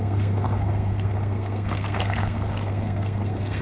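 Chicken soup simmering in a stainless steel pot as leafy greens are pressed down into the broth: faint bubbling and liquid sounds with scattered small crackles, over a steady low hum.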